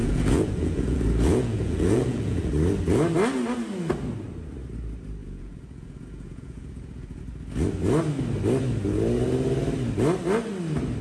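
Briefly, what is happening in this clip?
Kawasaki Ninja ZX-10R inline-four engine running through a freshly installed Graves titanium full-system exhaust, revved in quick blips that rise and fall.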